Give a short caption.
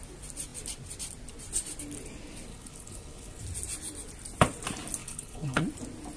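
Kitchen knife cutting raw chicken drumsticks open lengthwise down to the bone.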